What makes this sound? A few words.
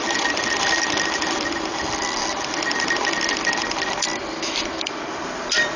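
sewing machine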